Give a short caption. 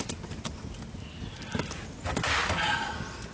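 Machete blade striking and levering apart a length of split wood.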